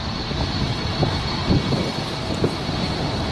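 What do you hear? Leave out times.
Boeing 787-9's twin turbofan engines at high power during its take-off roll, heard from behind as the jet moves away down the runway. The engine noise is steady and loud, with a rough crackle in the low rumble.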